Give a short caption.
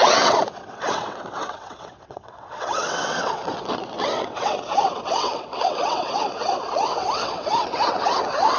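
Losi Super Baja Rey 2.0 1/5-scale electric RC truck driven hard on grass.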